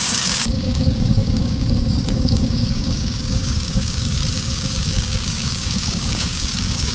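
Fish frying in oil in a large pan, a hissing sizzle that cuts off about half a second in. It gives way to a low, uneven rumble of wind on the microphone, with a faint steady hum and a few small pops.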